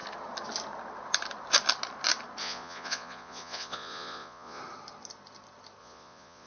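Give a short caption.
Small steel nuts and machine screws clicking against each other and the work mat as they are picked through and fitted to an acrylic case panel. The clicks are scattered.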